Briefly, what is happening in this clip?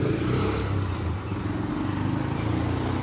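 Street traffic dominated by the small engines of motor tricycle taxis (auto-rickshaws) running and passing close by.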